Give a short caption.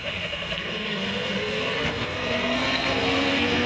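Two drift cars running sideways: engines held at high revs, their pitch climbing slowly, over a loud hiss of squealing, spinning tyres.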